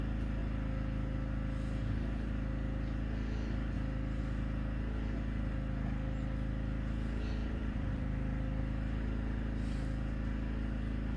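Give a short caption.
A steady mechanical hum with a constant low drone and a thin, even tone above it, broken only by a few faint ticks.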